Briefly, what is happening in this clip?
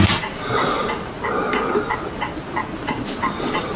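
Screwdriver working the bottom-plate screws out of a mechanical calculator's steel base: quiet scraping and turning, with faint regular ticking.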